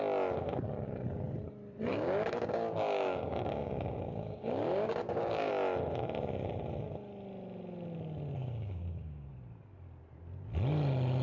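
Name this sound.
car engine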